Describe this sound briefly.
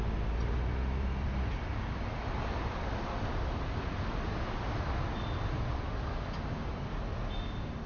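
Steady city traffic noise heard from a moving car: a low rumble of tyres and engines that swells and eases as vehicles pass, with a few faint, short high-pitched tones.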